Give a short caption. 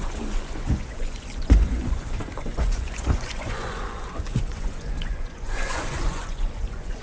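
Wind buffeting the microphone and sea washing around a small open boat. Scattered knocks and splashes come as a lobster pot is hauled up over the side.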